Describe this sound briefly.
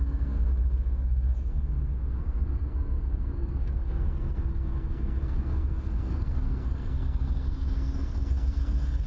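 Nissan Skyline R33's RB25DET turbocharged straight-six and aftermarket exhaust heard from inside the cabin while driving at highway speed. There is a steady, loud, deep drone, and the engine note shifts slightly in pitch a few times.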